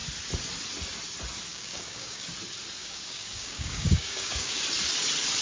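Shower water running: a steady hiss that grows louder over the last couple of seconds, with a dull knock about three and a half seconds in.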